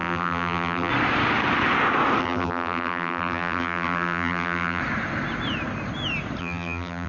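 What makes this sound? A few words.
vehicle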